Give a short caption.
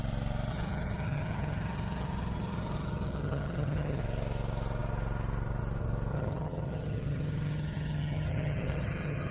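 Kisankraft KK-IC-200P petrol inter-cultivator's small engine running steadily at a constant speed while its rotary tines till the soil.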